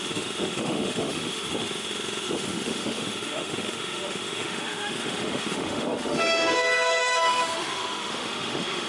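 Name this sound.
train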